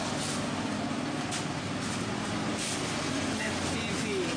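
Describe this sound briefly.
Steady engine hum of street traffic with indistinct voices and a few clicks.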